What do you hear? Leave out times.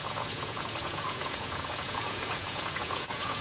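Semolina biscuits deep-frying in hot oil in a pan over a low flame: a steady fine sizzling and bubbling that slowly builds as more biscuits go into the oil.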